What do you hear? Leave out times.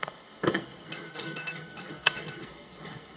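Light clicks and glassy clinks as a grow lamp's glass bulb and metal screw base are handled and screwed into its socket.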